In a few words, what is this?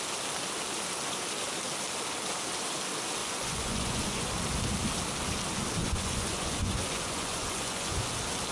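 thunderstorm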